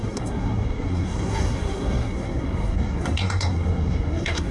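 Motorcycle engine idling with a steady low hum, with sharp plastic clicks and rattles as a phone is unclipped from its handlebar mount: one at the start, a cluster about three and a half seconds in, and one more near the end.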